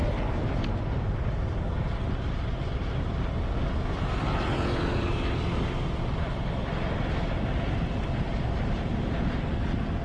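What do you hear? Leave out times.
Steady rumble of a moving vehicle, heavy at the low end.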